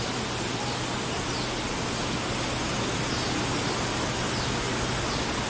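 River water flowing, a steady even rush, with faint short high chirps about once a second and a low steady hum underneath.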